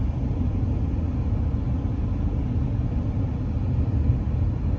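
Steady road and engine noise inside a new 2023 Toyota RAV4 cruising at freeway speed: an even low rumble that doesn't change.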